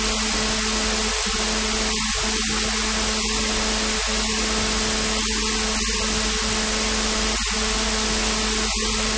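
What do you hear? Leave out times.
Steady electrical hum with a stack of overtones over a faint hiss.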